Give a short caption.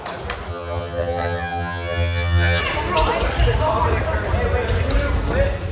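A team of boys shouting together in a huddle.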